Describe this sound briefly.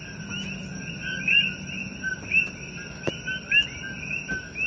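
Chorus of coquí frogs.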